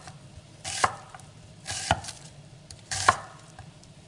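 Chef's knife slicing a raw onion into thin rings on a wooden cutting board: four unhurried cuts about a second apart, each a short crunch through the onion ending in a knock of the blade on the board.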